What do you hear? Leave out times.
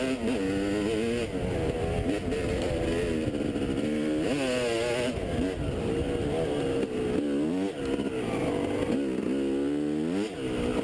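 Dirt bike engine revving up and down as the bike rides through the woods.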